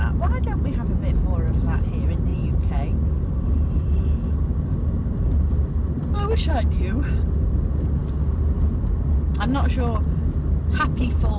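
Steady low rumble of a car's engine and road noise heard from inside the cabin while driving, with a woman's voice talking at times over it.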